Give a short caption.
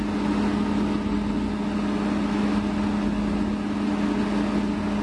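Komatsu crawler excavator's diesel engine running at steady revs, a constant even drone.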